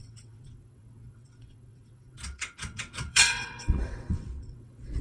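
Sears ceiling fan running with a faint steady motor hum; a few light clicks near the start as the pull chain is worked to change to medium speed. About two seconds in, a quick run of taps builds to a metallic clinking with a brief glassy ring: the short pull chain rattling against the glass light globe, the fan's dreaded tapping noise.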